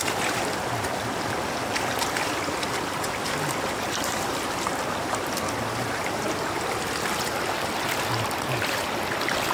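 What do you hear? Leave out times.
Shallow floodwater running steadily over ground, with occasional short splashes.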